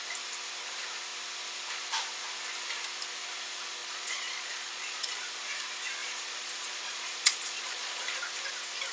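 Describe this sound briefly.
DLP resin 3D printer at work, its build plate slowly lifting the print out of the resin vat.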